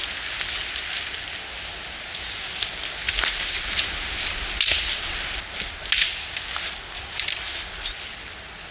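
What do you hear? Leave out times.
Leafy conifer branches being dragged over leaf litter and thrown onto a pile of sticks.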